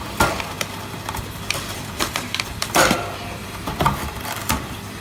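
A wire birdcage being handled: scattered light clicks and knocks of its metal bars and bottom tray, about half a dozen in all, the loudest about three seconds in.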